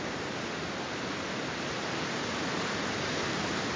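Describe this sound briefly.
Large ocean waves crashing against the shore: a continuous rush of surf that slowly swells and eases.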